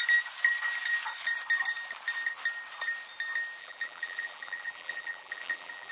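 A bird dog's collar bell jingling continuously as the dog runs through dry grass. It is loudest near the start and fades toward the end.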